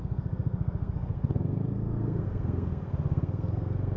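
Motor scooter engine running as it is ridden along, a fast steady pulse whose note grows fuller about one and a half seconds in, with a brief dip near three seconds.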